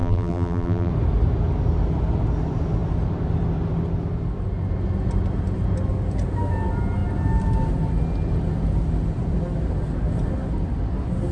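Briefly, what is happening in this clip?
Steady road and engine noise inside a car's cabin while cruising on a motorway: a low, even rumble of tyres and wind.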